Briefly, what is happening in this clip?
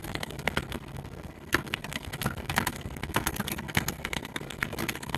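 Typing on a GMMK Pro mechanical keyboard fitted with Everglide Aqua King linear switches.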